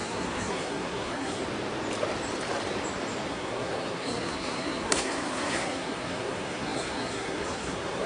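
Outdoor ambience: a steady rushing hiss with small birds calling in short high chirps and a few thin whistled notes. There are a couple of sharp clicks about five seconds in.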